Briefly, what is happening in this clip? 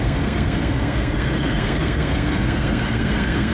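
Steady rush of air over a glider's canopy in flight, heard from inside the cockpit as a constant low rumble. A faint tone wavers up and down in pitch behind it.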